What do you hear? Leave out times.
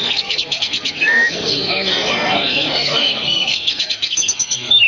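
Oriental magpie-robin (kacer) singing in fast bursts ("tembakan"): rapid rattling trains of notes and sharp whistles sliding up and down.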